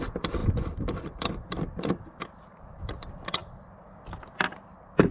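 Hand screwdriver turning a screw out of a pine board, a quick run of small clicks and ticks, then a couple of sharper knocks about three and a half and four and a half seconds in.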